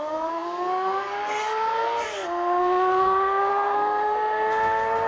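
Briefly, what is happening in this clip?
Suzuki GSX-R 600 K6 inline-four with a Micron shorty exhaust, accelerating hard at full throttle. The revs climb steeply toward the high range.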